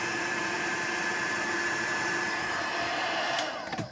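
Small craft embossing heat gun blowing steadily, melting embossing powder on a stamped sentiment. Near the end it is switched off with a click and its fan winds down with a falling whine.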